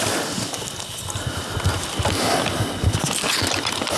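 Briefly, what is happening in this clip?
Scattered rustling and footsteps in dry wheat stubble, with soft knocks of gear being handled.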